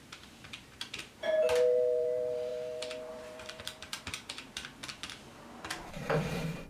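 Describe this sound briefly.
Desk calculator keys tapped in a run of quick clicks.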